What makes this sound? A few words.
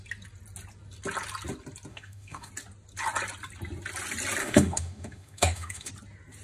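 sink tap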